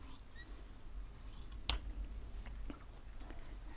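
Fabric shears snipping through a thin linen handkerchief, quiet snips and fabric rustle, with one sharper click about halfway through.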